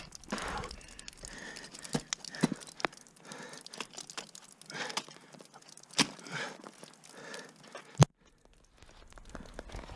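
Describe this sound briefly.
Ice tools and crampons striking hard water ice during a lead climb, in a series of sharp irregular blows with a few scraping kicks between them.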